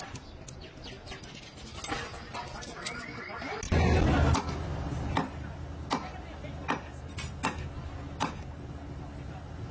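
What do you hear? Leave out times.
Hand tools knocking and clinking on metal.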